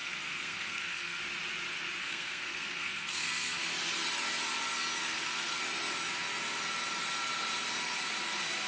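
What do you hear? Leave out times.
Electric round-log push saw's circular blade ripping a log lengthwise into boards: a continuous rasping cut over the steady whine of the spinning blade and its motor.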